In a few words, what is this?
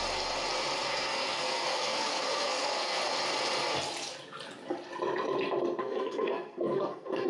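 water tap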